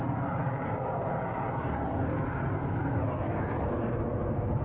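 A fixed-wing aircraft flying past, its engine noise loud and steady.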